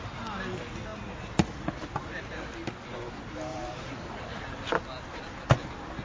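A football being kicked: a few sharp thuds, the loudest near the end, with faint distant shouts from players.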